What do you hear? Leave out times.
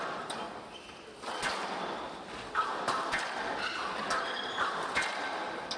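Squash rally: the ball is struck by rackets and hits the walls.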